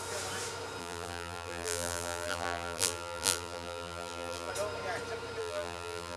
Spain, Sóller, Ferrocarril de Sóller - Vents ferroviaires / Rail winds (3)
Departure in station.